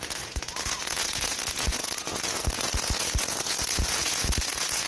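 Ground fountain firework burning: a steady spitting hiss of sparks, with irregular crackling and sharp pops throughout.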